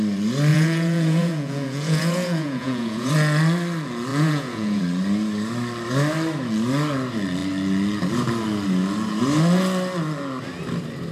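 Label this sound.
UTV engine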